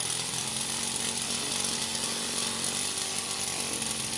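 Stirlingkit RW-BL1K miniature live-steam engine running steadily on steam, a fast even mechanical beat with a hiss.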